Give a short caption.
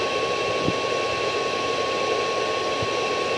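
Steady fan-like rushing from a CB linear amplifier setup and its power supply, running keyed on a steady carrier into the antenna.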